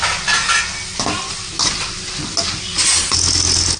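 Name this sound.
frying food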